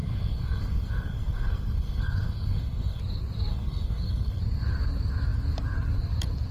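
Outdoor ambience: birds calling in short, repeated notes over a steady low rumble, with one sharp click about six seconds in.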